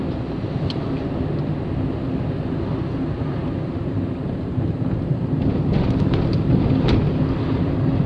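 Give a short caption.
Car driving along a street, heard from inside the cabin: a steady hum of engine and tyre noise, with a few sharp knocks.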